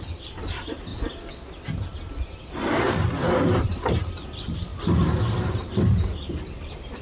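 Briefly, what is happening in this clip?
Rough-sawn wooden planks being handled on a stack.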